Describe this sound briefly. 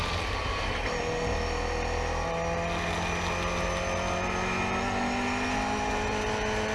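Nissan Sentra race car's four-cylinder engine heard from inside the cockpit under hard acceleration. Its pitch climbs steadily through the revs and drops sharply at each of several gear changes.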